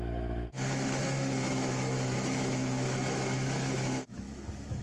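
Outboard motor driving the boat, heard in three cuts: first as a deep steady hum beside the spinning propeller, then, from about a second in, as a steady engine drone over loud churning wake water, and near the end as a quieter, lower engine sound.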